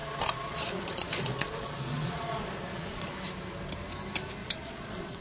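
Scissors snipping through thin cardboard, trimming out a small rough circle: a quick cluster of snips about half a second in, then single irregular snips every half second or so.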